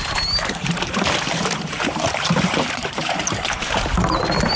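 Wading through shallow floodwater: irregular sloshing and splashing of legs pushing through the water with each stride, with a dog wading and splashing alongside. The biggest splash comes about four seconds in.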